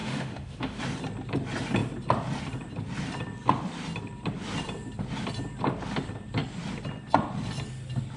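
A 1978 Yamaha Exciter snowmobile's track and drive being turned slowly by hand at the clutch, with irregular clicks and knocks as it goes round.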